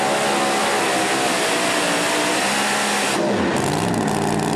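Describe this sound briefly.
Supercharged engines of super modified two-wheel-drive pulling trucks running hard at full throttle under the load of the pulling sled.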